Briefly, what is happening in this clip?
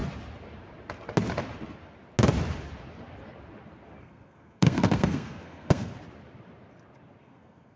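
Fireworks display.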